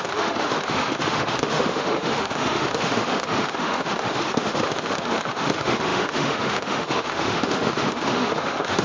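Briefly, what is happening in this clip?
Fireworks display going off overhead: a dense, continuous crackle of many quick pops and bursts that keeps up without a break.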